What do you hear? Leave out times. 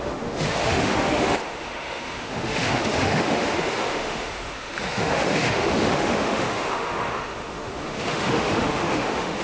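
Storm waves on the Black Sea breaking against a concrete seawall and sunbathing platforms.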